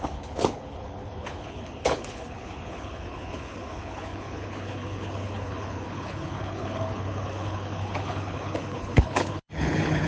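Steady low engine hum with a few sharp knocks and footsteps on concrete. It cuts off suddenly near the end and gives way to a louder, steadier engine idle.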